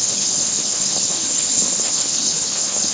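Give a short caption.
Steady hiss of compressed air during a 40 psi pressure test of a Ford 351 Cleveland cylinder head, with a few faint pops of air bubbling out through a leaking steel core plug, the source of water getting into the oil.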